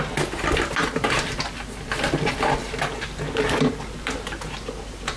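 Scattered light clicks, taps and rustles of a vinyl toy figure's box packaging being handled and pulled at while the figure is worked free of it.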